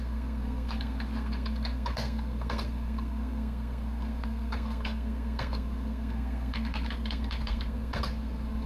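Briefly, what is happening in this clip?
Computer keyboard keys being pressed: scattered single keystrokes and short runs of quick typing, over a steady low hum.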